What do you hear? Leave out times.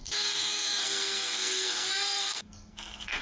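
Scissors snipping through thin aluminium can sheet, a quick run of sharp cuts.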